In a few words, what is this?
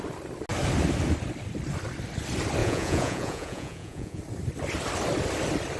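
ocean waves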